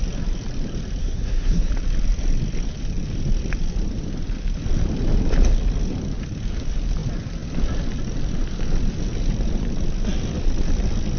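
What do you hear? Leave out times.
Wind rushing over the microphone and knobby mountain-bike tyres rolling over a dirt forest trail at speed, with occasional knocks and rattles from the bike over bumps.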